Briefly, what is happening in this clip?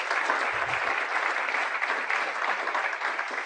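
Audience applauding.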